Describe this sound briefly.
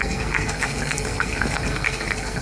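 A thin stream of water running from a basin mixer tap into a ceramic wash basin, with many quick light clicks throughout as a cat laps at the water.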